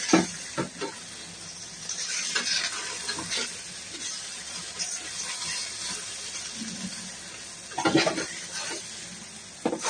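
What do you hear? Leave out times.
Potato strips sizzling in hot oil in a metal pan, with a steel spatula scraping and knocking against the pan as they are turned.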